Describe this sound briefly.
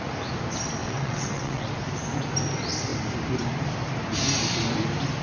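Forest background with small birds chirping.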